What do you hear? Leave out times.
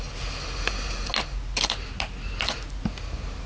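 Cardboard jigsaw puzzle pieces clicking and tapping as they are handled and pressed into a tray puzzle: several sharp clicks.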